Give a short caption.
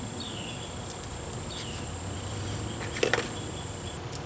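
Outdoor background.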